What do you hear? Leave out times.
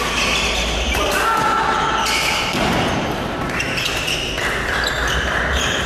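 Badminton rally: rackets striking the shuttlecock and players' feet on the court, with the crowd talking and shouting throughout.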